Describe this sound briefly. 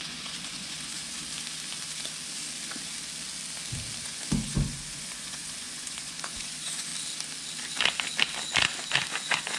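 Riced cauliflower and garlic sizzling in a frying pan while being stirred with a wooden spatula, with scattered scrapes and knocks.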